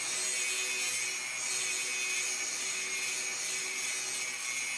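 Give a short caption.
Angle grinder grinding down a weld on the steel tube front end.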